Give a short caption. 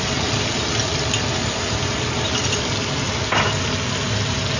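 Butter sauce sizzling and bubbling steadily in a cast-iron skillet of pan-fried soft-shell crab, with capers just added.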